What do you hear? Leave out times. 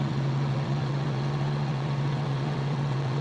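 Microlight trike's engine idling steadily on the ground with its pusher propeller turning, a constant pitched hum that holds the same pitch throughout.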